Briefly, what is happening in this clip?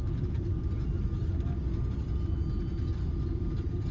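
Cabin noise of a Boeing 777-300ER rolling out on the runway after touchdown: a loud, steady rumble of the wheels on the runway and the GE90 engines, heard through the fuselage.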